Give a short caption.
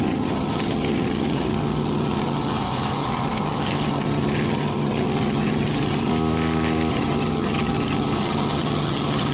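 Petrol brush cutter fitted with nylon trimmer line, running steadily at high revs.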